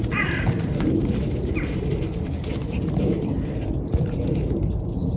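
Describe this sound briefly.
Crows cawing: three harsh caws in quick succession.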